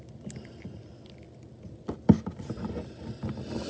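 Hard plastic action figure being handled on a desk: faint scattered clicks, then a sharp knock just over two seconds in and a run of small clicks and rustling.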